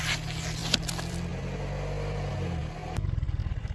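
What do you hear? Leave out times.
A car tyre rolling onto a plastic wall clock.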